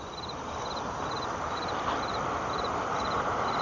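Insect chirping steadily, short pulsed high chirps about twice a second, over a low rushing noise that grows slightly louder.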